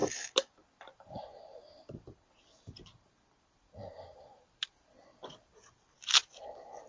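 Handling noise from a wheeled roller bag being tipped over and moved about on a folding table: a string of separate knocks and clicks with short rustles between them. The loudest knock and scuffle come right at the start, with another sharp click near the end.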